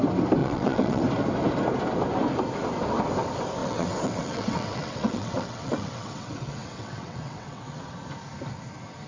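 Class 165 diesel multiple unit pulling away, its wheels clacking over rail joints with the diesel running, fading steadily as it draws off into the distance.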